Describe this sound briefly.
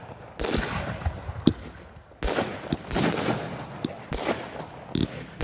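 Fireworks display.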